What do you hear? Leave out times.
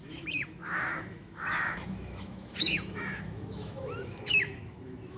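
Common mynas calling while feeding.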